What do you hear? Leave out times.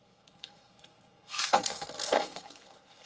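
Plastic Beyblade Burst spinning tops spinning in a plastic stadium, giving scattered light clicks and ticks as they hit each other and the bowl walls.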